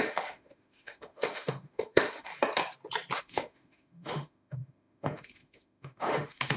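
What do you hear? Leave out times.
Foil trading-card pack wrappers being torn open and crumpled by hand, with cards handled in between: irregular bursts of crinkling and rustling.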